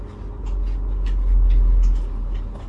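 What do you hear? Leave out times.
Sharp clicks and knocks of hands working at a Breville Barista Pro espresso machine.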